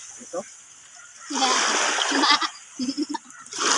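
Water splashing as a fishing net is pulled in by hand over the side of a small boat: one longer splashing stretch in the middle and another near the end, with brief short voices in between.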